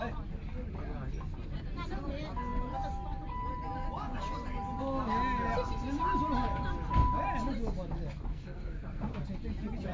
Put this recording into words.
The elderly and children, from Wujiaochang station to Siping Road station, Binaural recording, Zoom H6+ Soundman OKM II